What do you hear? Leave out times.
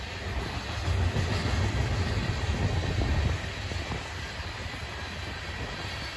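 Florida East Coast Railway rock hopper cars rolling past close by: a steady rumble of steel wheels on the rails with occasional clacks.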